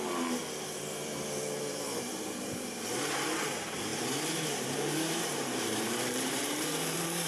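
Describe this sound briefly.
VW Beetle-bodied slalom race car's engine revving up and down again and again as it accelerates and lifts off through cone chicanes.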